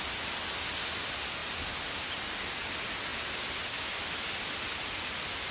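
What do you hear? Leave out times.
Steady wind hissing through the trees.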